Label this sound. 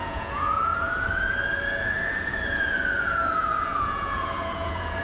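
fire engine siren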